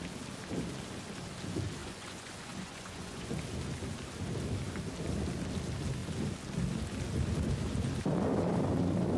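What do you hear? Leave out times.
Rain falling during a thunderstorm, with rolling thunder.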